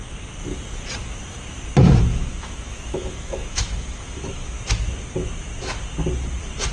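A single loud knock about one and a half seconds in, then light handling clicks and faint ticks about once a second, while body filler is being spread by hand over the van's metal roof.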